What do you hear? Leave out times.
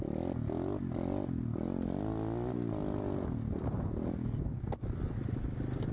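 Orion AGB29 125cc pit bike's single-cylinder four-stroke engine being ridden, revving up and falling back again and again, with knocks and clatter from the bike over rough ground. The choke is still on, which the uploader blames for how the engine sounds.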